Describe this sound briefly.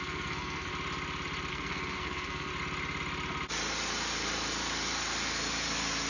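Wood-Mizer portable band sawmill's gas engine running steadily.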